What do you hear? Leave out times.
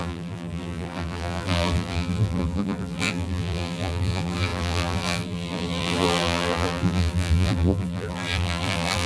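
Steady wind and surf noise, with a few short sharp clicks of a filleting knife against a plastic cutting board as whiting are filleted.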